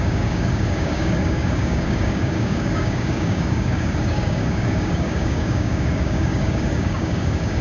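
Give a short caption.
Cabin noise of a Boeing 787-9 Dreamliner taxiing after landing: a steady low rumble of the engines at taxi power and the airframe rolling, with a faint steady hum.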